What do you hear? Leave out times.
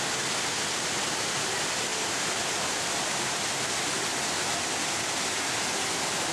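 The Rain Vortex indoor waterfall pouring down into its bowl: a steady, unbroken rush of falling water.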